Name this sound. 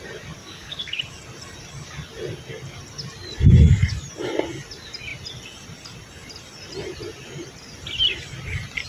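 outdoor ambience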